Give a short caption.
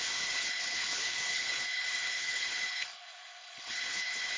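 Wood lathe running with a steady whine while a spinning spindle is hand-sanded.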